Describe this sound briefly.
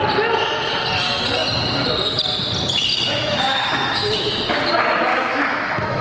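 Basketball game in a gymnasium: a ball bouncing on the hardwood floor as players dribble, with voices throughout and the echo of a large hall.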